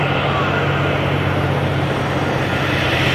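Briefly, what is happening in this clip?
Jet airliner's engines running on the distant runway, a steady rumble.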